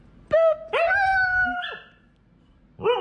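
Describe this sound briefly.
Husky howling: a few short calls.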